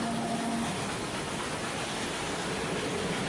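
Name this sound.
steam whistle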